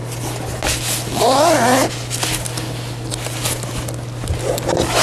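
Handling noise of a neoprene laptop sleeve moved about close to the microphone: rustling and rubbing, with a sharp knock about a second in and another near the end. A short wavering vocal-like sound comes in between.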